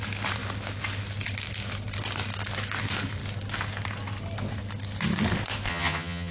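Plastic bubble-wrap packaging crinkling and crackling in the hands as it is unwrapped, in irregular sharp crackles.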